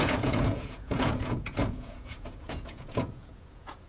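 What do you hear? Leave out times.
Plastic roof-fan trim frame being handled and pressed against the van's ceiling panel.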